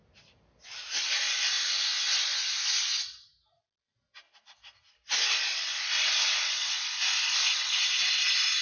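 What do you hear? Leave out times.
A cordless power driver spinning a socket to tighten the nuts on a grooved pipe-tee housing until its bolt pads meet metal to metal.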